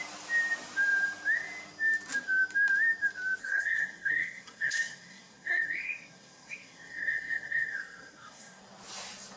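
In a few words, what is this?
whistling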